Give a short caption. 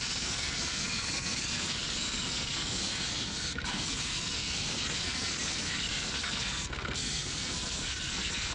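Fiat 480 tractor's three-cylinder diesel engine running rough while air is bled from its fuel system at the loosened injector lines.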